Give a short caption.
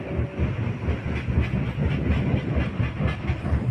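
Inside a moving truck's cab on a rough dirt road: steady engine and road noise with a high, even whine.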